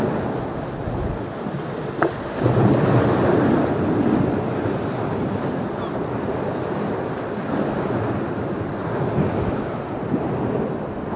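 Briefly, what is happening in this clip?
Small Lake Michigan waves washing onto a sand beach, with wind buffeting the microphone.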